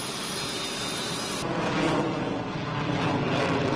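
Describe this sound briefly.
F-22 Raptor jet engine noise.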